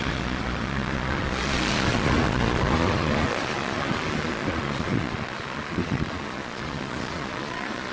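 Outdoor street background noise: a broad rushing sound that swells about one and a half seconds in and fades by about four, then a steadier, quieter hum of the surroundings.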